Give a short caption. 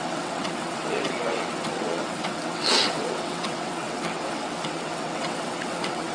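1.44 MB floppy drive in a Philips PM3585 logic analyzer reading during boot: sparse ticks and clicks of the drive head over a steady low hum.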